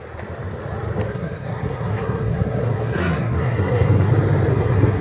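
Low, steady engine drone of the river ferry's pusher boat, growing louder as the loaded ferry nears the bank.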